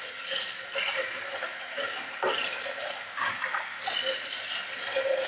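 Kitchen tap running into a plastic container as it is rinsed out, the water splashing and pouring off into a sieve of copper column packing. The sound is a faint, steady hiss with a few light knocks, the sharpest about two seconds in.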